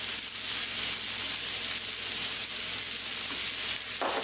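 Burger patties frying in their own grease on a griddle tray: a steady sizzle.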